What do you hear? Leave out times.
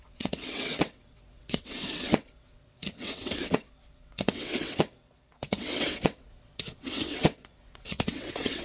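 Steel AKM bayonet blade drawn repeatedly through the third stage of a household knife sharpener.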